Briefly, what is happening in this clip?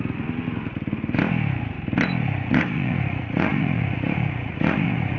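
Dirt bike engines revving hard, the revs climbing and dropping again and again as riders work their bikes up a steep climb.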